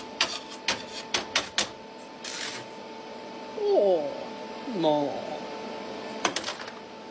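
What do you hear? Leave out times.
A laugh.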